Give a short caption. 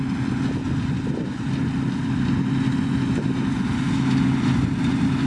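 New Holland TX32 combine harvester running steadily while harvesting, its engine note even and continuous.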